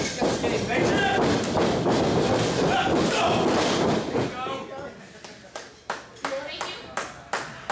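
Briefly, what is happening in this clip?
People's voices calling out in a large room.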